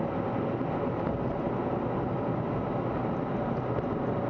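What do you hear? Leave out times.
Car driving slowly, heard from inside the cabin: steady engine and road rumble with a faint steady whine.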